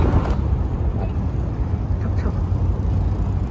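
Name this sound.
traffic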